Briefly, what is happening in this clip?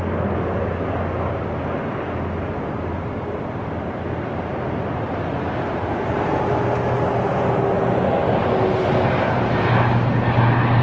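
A Lockheed C-130 Hercules's four turboprop engines at takeoff power as it rolls down the runway and climbs out: a steady low propeller hum over a broad rush of engine noise.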